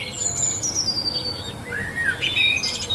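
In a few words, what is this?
songbird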